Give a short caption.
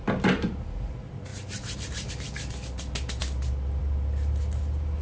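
Handling noises from a comic-covered picture frame being rubbed and knocked against a wooden table.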